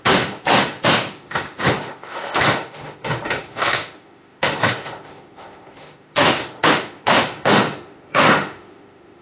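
Hammer blows on an Olivetti Lettera 25 portable typewriter: a fast run of sharp strikes and clatter, a stretch of lighter rattling, then five heavy blows in quick succession, stopping about nine seconds in.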